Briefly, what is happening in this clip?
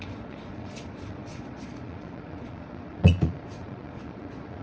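A table knife cutting through a crisp grilled cheese sandwich on a ceramic plate: faint crackling ticks from the toasted bread.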